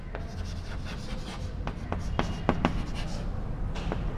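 Chalk writing on a chalkboard: an irregular run of short taps and scratches as a word is written.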